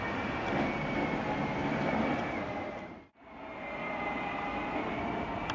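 Steady whine of small electric motors over the rumble of plastic wheels rolling on asphalt, from a Peg Perego John Deere ride-on toy vehicle and a radio-controlled model airplane moving along the street. The sound fades out briefly about halfway through and comes back.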